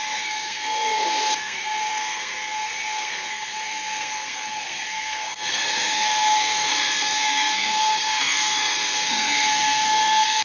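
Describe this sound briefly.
MOOSOO cordless stick vacuum running, a steady high motor whine over the hiss of suction.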